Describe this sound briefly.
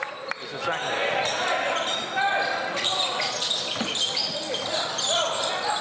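A basketball bouncing on a hardwood gym floor during live play, with the voices of players, coaches and spectators echoing in a large hall.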